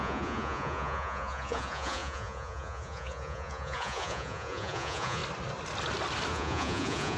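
Shallow muddy water sloshing and dripping as a cast net is gathered by hand and hauled out of the water, with a few small splashes and getting louder near the end as the net comes up.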